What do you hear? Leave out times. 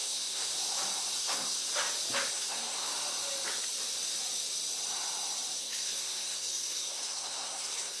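A rattlesnake, held for venom extraction, rattling its tail in a continuous high buzz.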